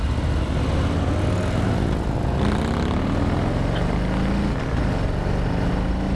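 Harley-Davidson Softail Heritage V-twin engine pulling under acceleration on the road. Its pitch climbs, dips about two and a half seconds in as it shifts up, then climbs again until near the end.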